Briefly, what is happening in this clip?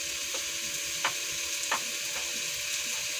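Minced garlic sizzling in hot oil in a frying pan, stirred with a wooden spatula that knocks and scrapes against the pan now and then.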